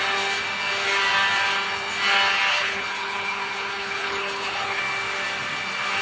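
Andreoni Standard 12 multi-spindle copy-milling machine running: the spindle motors hum steadily while the cutters rout wooden blanks. The cutting noise swells briefly about two seconds in.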